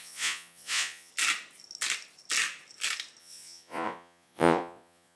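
Hand-twisted pepper grinder grinding over a bowl of food, eight crunchy strokes at about two a second. Near the end two duller, lower thumps.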